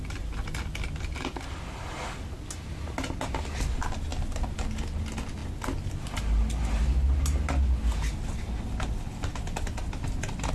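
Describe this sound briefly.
A small screwdriver working the screws out of the bottom panel of a Toshiba Satellite Radius 11 laptop: a scatter of light, irregular clicks and ticks as screws turn and are handled.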